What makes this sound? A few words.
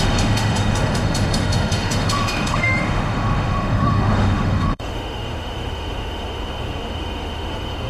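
train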